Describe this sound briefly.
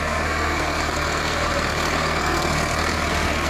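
Mahindra Arjun 555 DI tractor's diesel engine running steadily while it drives a rotary tiller through a muddy field.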